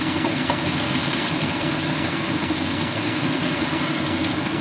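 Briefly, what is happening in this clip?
Rice vermicelli and bean sprouts sizzling as they are stir-fried in a wok.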